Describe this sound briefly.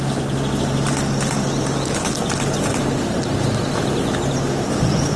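Outdoor ambience: a steady low hum with birds chirping now and then, and scattered light clicks and knocks from a rope net of wooden-framed paintings being handled against a tree trunk.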